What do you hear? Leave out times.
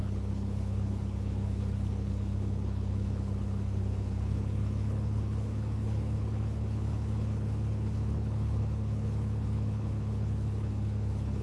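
Cessna 210's six-cylinder piston engine and propeller droning steadily inside the cockpit on final approach to landing.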